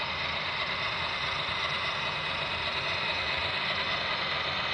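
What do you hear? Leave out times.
Model train running along the track: the locomotives' motors and gears whir with a mechanical rattle.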